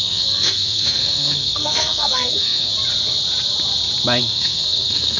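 A steady, high-pitched insect chorus of crickets or cicadas, with a few brief, faint calls from voices or animals in the background.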